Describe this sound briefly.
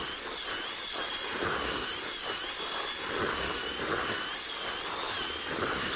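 Power drill spinning a groundbait-mixing whisk through moistened fishing groundbait. The motor's whine wavers up and down in pitch over the rustling churn of the mix.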